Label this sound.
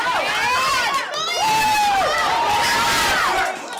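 crowd shouting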